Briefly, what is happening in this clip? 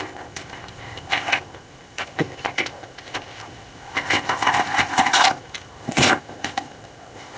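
Scattered clicks and knocks of plastic and metal laser-printer parts being handled while the cooling fan is fitted into the printer.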